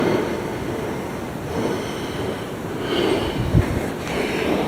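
A person breathing close to the microphone, a breath about every second and a half, with a soft low thump about four seconds in.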